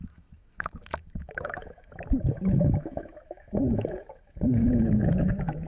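Muffled underwater sound heard through a submerged camera: gurgling bubbles and water movement, with a few sharp clicks early on, then dense low rumbling with wavering low tones that swells twice and fades near the end.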